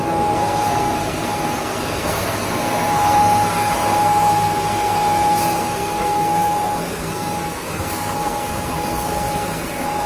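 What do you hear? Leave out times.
KÜNDIG Perfect-3 wide-belt sanding machine running with a steady high hum, feeding a wood board through its cross-belt sanding and texturing-brush units.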